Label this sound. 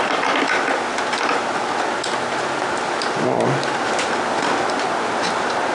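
plastic cap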